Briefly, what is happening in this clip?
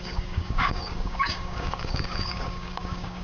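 Dogs panting, with a few brief high, arching vocal sounds from a dog scattered through.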